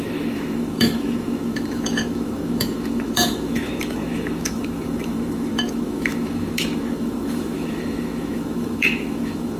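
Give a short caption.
Metal spoon clinking and scraping in a glass bowl of oatmeal.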